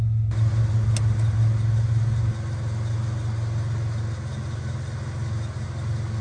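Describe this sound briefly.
A 1986 Ford Bronco II's engine idling steadily at about 800 rpm.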